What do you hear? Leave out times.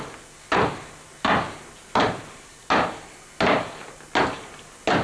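Calcite stones being crushed for pottery temper, struck in a wooden trough with a hand hammer.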